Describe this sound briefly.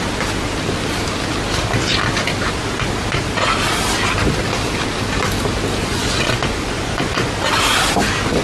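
Thick glossy pages of a large hardcover photobook being turned and pressed flat by hand: faint soft paper swishes with scattered sharp clicks and taps.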